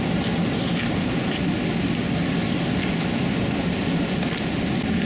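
Outdoor street ambience: a steady low rumble with a few faint clicks.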